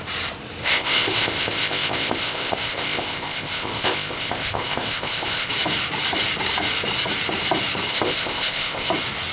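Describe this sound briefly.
Steel jointer knives, clamped in a sharpening jig, stroked back and forth on wet 40-micron 3M micron-graded abrasive film laid on a granite slab.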